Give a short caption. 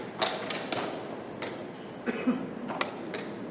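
Wooden chess pieces being set down hard and the chess clock's buttons slapped in quick alternation.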